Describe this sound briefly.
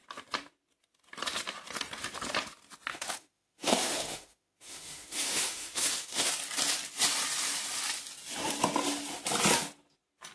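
Steel and carbide oscillating multi-tool blades clinking and clattering against each other and the table as they are picked up and handled.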